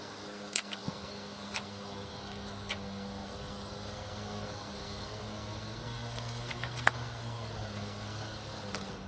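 A steady low mechanical hum with several even tones runs throughout. Over it come a few sharp clicks from the Air Arms ProSport spring air rifle being handled and loaded, the loudest about seven seconds in.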